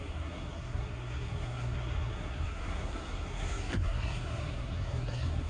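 Steady low rumble of an outdoor lot, with one sharp knock about three and a half seconds in.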